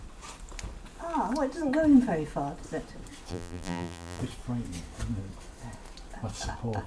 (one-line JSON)
{"title": "N Hazelrigg, Chatton, Alnwick, UK - st cuthberts cave ...", "date": "2019-11-12 12:15:00", "description": "st cuthbert's cave ... an overhanging outcrop of sandstone rock ... supposedly st cuthbert's body was brought here by the monks of Lindisfarne ... set my mics up to record the soundscape and dripping water ... a group of walkers immediately appeared ... they do a good job of describing the cave and its graffiti ... lavalier mics clipped to bag ...", "latitude": "55.61", "longitude": "-1.91", "altitude": "166", "timezone": "Europe/London"}